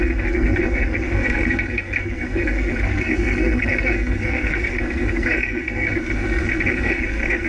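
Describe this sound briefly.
Off-road vehicle's engine running at a fairly steady pitch while driving along a rough dirt track, heard loud and close from an onboard camera, with a constant deep rumble.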